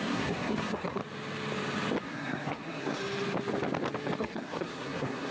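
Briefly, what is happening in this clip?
Snowmobile engine running at a steady, nearly constant pitch while riding, with wind on the microphone and frequent short knocks.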